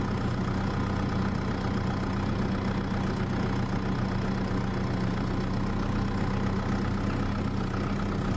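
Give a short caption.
Engine idling steadily with an even, continuous note.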